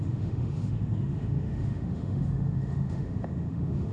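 A steady low mechanical rumble, like engine noise, with a quick run of short high falling chirps in the first second and a half.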